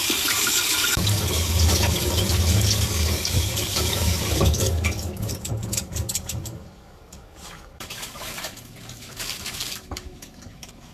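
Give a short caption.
Paper bags rustling and crinkling as they are pushed into a cardboard organizer box.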